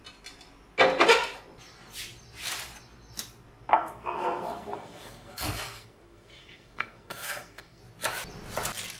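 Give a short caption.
Close-up kitchen prep sounds: eggs knocking against a steel pot, a plastic bag of corn kernels crinkling and rustling, and scissors snipping open a packet.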